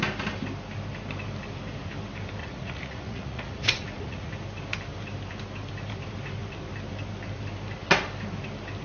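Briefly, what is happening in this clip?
Black nylon ladle knocking against a stainless steel pot and its lid while cooked fish and aromatics are scooped out of simmering broth: a handful of sharp, irregular clicks.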